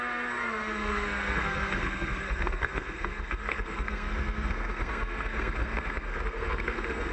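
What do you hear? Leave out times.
Miss Geico RC racing boat's motor whining as it runs over water, heard from a GoPro on the hull with water and wind rushing throughout.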